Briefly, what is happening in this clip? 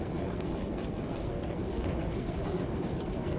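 Classroom ambience: a steady low rumble with faint, scattered ticks and scratches over it.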